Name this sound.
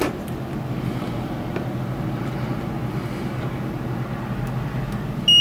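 buzzer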